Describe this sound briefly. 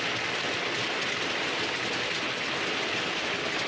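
OO gauge model goods trains running along the track: a continuous clickety-clack rattle of small metal wheels over the rail joints.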